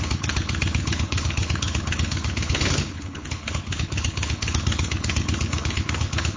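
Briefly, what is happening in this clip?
Harley-Davidson Shovelhead air-cooled V-twin motorcycle engine idling with a steady pulsing beat, just after starting.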